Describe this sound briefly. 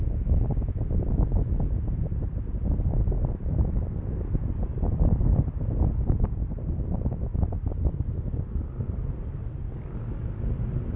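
Wind buffeting the microphone in a steady low rumble.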